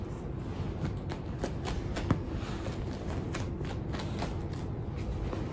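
A cat's claws and paws scratching and scuffing at a sock and the wooden floor as it grapples with and kicks at a foot: a quick, irregular run of faint light ticks and rustles.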